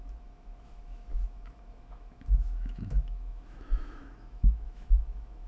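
A few faint computer keyboard and mouse clicks, with several dull thumps, the loudest two near the end, over a faint steady hum in a small room.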